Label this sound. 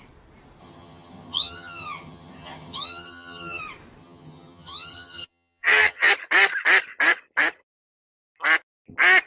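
duck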